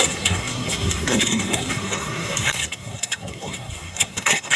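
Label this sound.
trowel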